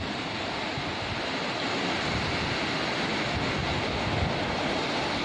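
Small ocean waves breaking and washing up a sandy beach: a steady wash of surf that fades in at the very start, with low wind rumble on the microphone underneath.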